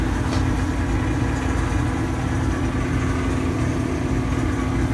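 A steady low hum with one constant faint tone underneath it, unchanging throughout.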